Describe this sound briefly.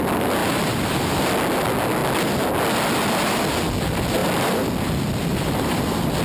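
Loud, steady rush of freefall wind battering the camera microphone during a tandem skydive.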